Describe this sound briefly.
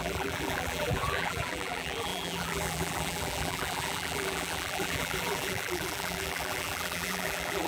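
Fountain jets splashing into a shallow pool, a steady rush of water, with the chatter of a crowd of people around it.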